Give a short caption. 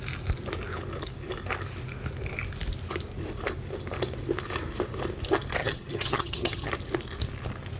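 Close-miked eating of fried chicken: crispy coating crunching under the teeth, with biting and chewing in a dense run of small crackles and clicks.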